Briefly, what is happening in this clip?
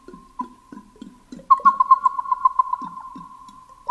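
Whistling water vessels (water whistle bottles) warbling on a steady high whistle in rapid pulses.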